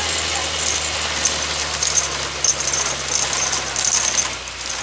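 Pinzgauer off-road truck's engine running steadily at low revs as it ploughs through deep snow, with scattered light rattles and clicks. The engine hum fades about four and a half seconds in.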